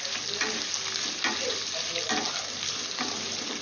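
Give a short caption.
Chopped onions sizzling in hot oil in a non-stick kadai, stirred with a wooden spatula.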